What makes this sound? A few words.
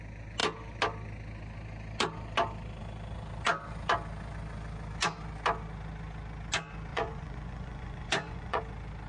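hammering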